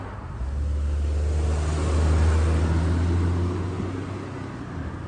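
A small hatchback car passing close by and driving away. Its low engine hum swells to a peak about two seconds in and fades out before the end.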